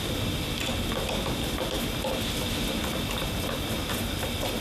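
Countersunk screws being driven by hand with a screwdriver through a clear plastic router jig into the router base: a few faint, scattered small clicks of the driver tip and the screws turning.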